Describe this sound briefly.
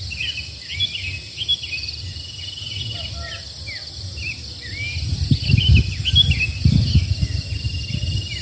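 Dawn chorus of small birds giving many short chirps, over a steady high drone of insects.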